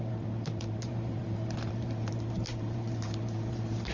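Plastic shrink wrap being peeled off a boxed iPad Air: a few light, sharp crackles, then denser crinkling starting near the end, over a steady low hum.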